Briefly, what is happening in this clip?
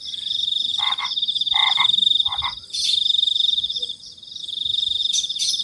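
Frogs calling at night.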